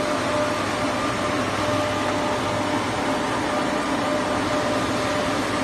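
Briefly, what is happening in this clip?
Four-sided wood planer running with its cutterheads planing boards: a steady, loud machine noise with a constant high whine.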